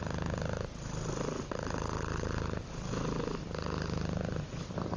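Domestic cat purring steadily, the purr swelling and easing in alternate phases about a second long as the cat breathes in and out.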